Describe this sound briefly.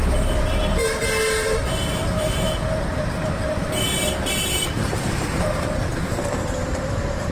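Moving auto-rickshaw in city traffic: a steady engine drone and road noise. Vehicle horns toot several times.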